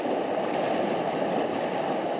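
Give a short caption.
Whitewater rapids rushing steadily: the constant churn of a creek's play hole, a hydraulic of foaming water.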